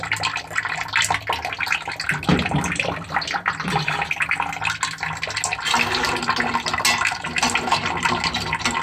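Water running from a newly installed steam boiler's skim tapping into a metal bucket as the boiler is drained of its oily residue, with scattered metal clicks and knocks from tools on the pipe fittings.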